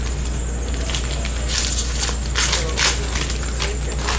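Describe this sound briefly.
Trading-card hobby packs being handled and torn open.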